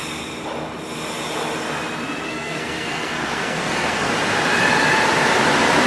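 Montréal Métro Azur (MPM-10) rubber-tyred train pulling away from the platform. The traction motors give several rising whines as the train picks up speed, and the running noise grows steadily louder.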